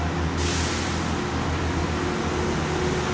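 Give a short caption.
A diesel passenger train pulls away from the platform.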